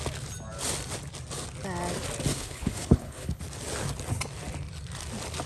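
Tissue paper and plastic wrapping rustling and crinkling as they are handled and pulled off a canvas tote bag, with scattered light knocks and a short bit of voice about two seconds in.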